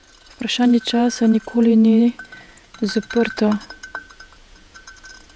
quarry, Marušići, Croatia - void voices - stony chambers of exploitation - sedimented time
the moment I wanted to stream to radio aporee, but connection was too fragile, spoken words, stone and iron
9 July 2014, ~15:00